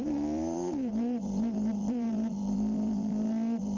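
Motorcycle engine heard from on board, under way: its pitch climbs through the first second as it accelerates, drops sharply, wobbles up and down with the throttle, then holds steady.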